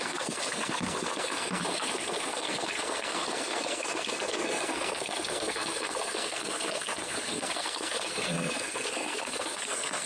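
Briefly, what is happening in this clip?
A herd of pigs and piglets eating wet mash from troughs: a continuous, dense clatter of chomping, smacking and slurping.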